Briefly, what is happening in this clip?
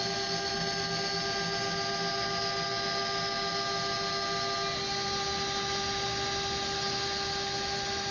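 CNC router spindle running and cutting a rabbet in MDF, with the shop vacuum of the hold-down fixture running too: a steady whine over a loud hiss.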